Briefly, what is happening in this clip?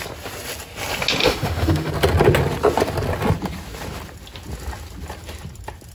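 Hand riv nut tool being cranked with wrenches to set a riv nut in a steel frame, with irregular metal clicks and scrapes.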